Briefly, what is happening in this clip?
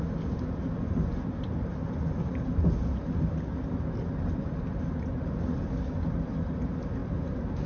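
Steady drone of a moving car's road and engine noise heard inside the cabin, with faint scattered clicks of piglets eating wet feed from plastic tubs.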